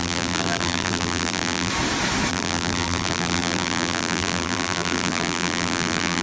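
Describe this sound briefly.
Waterfall pouring into a river pool: a steady, unbroken rush of falling water, with faint voices in the background.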